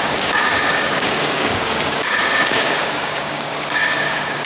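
Fencing blades clashing, metal on metal: four sharp strikes, each ringing out for about a second.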